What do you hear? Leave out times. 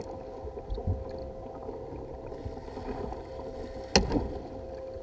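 A fishing kayak on open water while an angler fights a fish on a conventional rod and reel.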